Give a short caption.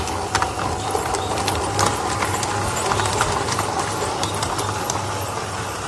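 LGB U-Lok model steam locomotive running along its track: a steady motor and gear whine, with sharp irregular clicks and clatter from the wheels on the rails.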